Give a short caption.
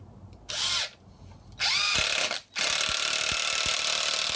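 A Ridgid cordless impact driver driving a 4-inch Timberlok screw into wood. It runs in bursts: a short one.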